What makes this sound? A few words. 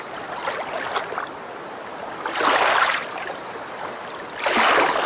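waves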